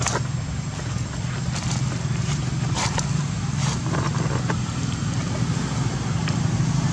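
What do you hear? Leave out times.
A steady low mechanical hum, like a motor running, under scattered sharp clicks and crackles.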